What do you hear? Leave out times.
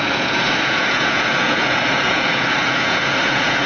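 Hose-fed gas torch burning with a loud, steady hiss as its flame heats the copper sweat joints on a brass boiler air separator.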